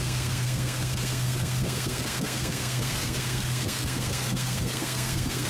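150 hp Mercury Verado outboard running steadily at towing speed as a low, even hum, under the rush of the wake and wind buffeting the microphone.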